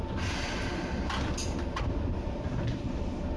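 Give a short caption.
Seibu 2000 series electric train heard from inside the car.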